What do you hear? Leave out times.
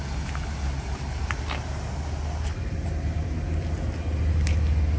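Outdoor ambience in an open city square: a steady low rumble with a few faint clicks, no voices.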